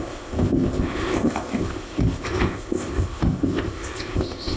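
Footsteps on a wooden boardwalk, knocking at a steady walking pace.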